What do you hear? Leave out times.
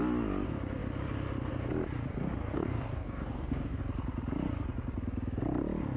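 Yamaha WR450F's single-cylinder four-stroke engine being ridden hard off-road, its pitch rising and falling repeatedly as the throttle opens and closes, with some rattling from the bike.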